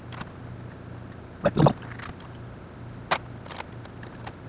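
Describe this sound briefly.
Hand work on an aluminium brake caliper and small metal parts over a plastic drain pan: scattered light clicks and clinks.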